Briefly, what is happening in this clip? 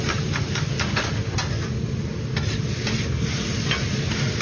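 Two metal spatulas chopping and scraping meat, onions and peppers on a hot flat-top griddle: quick, irregular clicks and scrapes of steel on steel over steady sizzling, with a constant low hum underneath.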